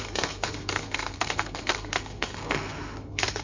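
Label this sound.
shaker bottle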